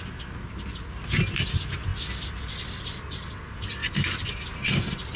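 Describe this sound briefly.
Light clicks and knocks of a metal carpenter's square and steel ruler being handled and set down on a pine board and wooden bench.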